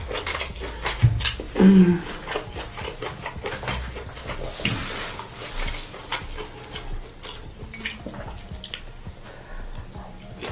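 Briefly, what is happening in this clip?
Close-miked eating of seafood.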